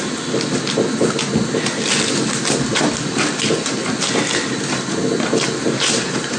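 Fingertips pressing and patting soft cocoa biscuit dough into a log on baking paper: faint, irregular taps with rustles of the paper, a couple of them louder.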